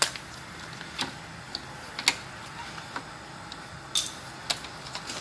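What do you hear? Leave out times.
Irregular light clicks and taps of plastic car parts and a horn bracket being handled and fitted, over a steady low hum.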